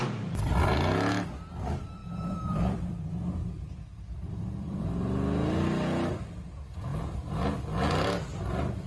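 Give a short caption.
A rock bouncer buggy's engine revving hard in rapid throttle bursts, pitch swinging up and down, as it climbs a boulder hill.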